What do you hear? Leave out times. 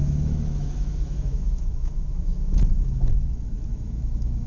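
Car engine and road noise heard from inside the cabin while driving slowly, the engine note rising and falling a little.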